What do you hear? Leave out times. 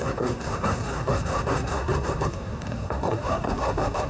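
Paintbrush scrubbing and dabbing white paint onto a textured painting surface: a run of short, irregular scratchy strokes.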